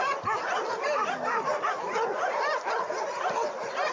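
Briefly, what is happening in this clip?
A litter of kittens mewing nonstop, many small high cries overlapping.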